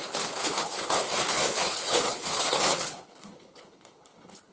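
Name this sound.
plastic packaging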